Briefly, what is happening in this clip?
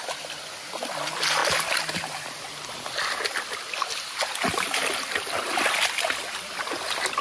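Shallow muddy water splashing and sloshing as a wading man works a cast net and gropes under it with his hands.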